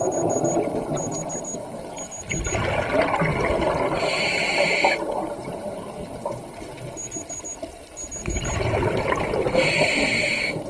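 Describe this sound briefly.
Scuba diver breathing through a regulator underwater: a short hiss.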